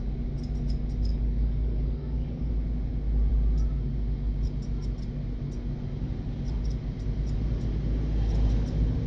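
Electric hair clippers buzzing steadily while cutting, with light sharp ticks scattered through.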